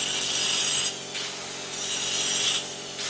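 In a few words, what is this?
hand tool scraping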